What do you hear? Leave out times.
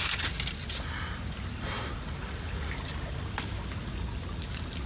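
Water trickling and flowing steadily.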